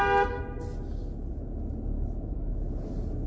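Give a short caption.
Jeep Wrangler's engine running steadily at low speed, heard from inside the cabin.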